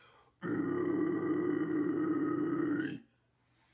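A man's low scream: one loud, gritty guttural growl of the kind used in deathcore and metalcore vocals, held for about two and a half seconds, starting about half a second in and cutting off abruptly.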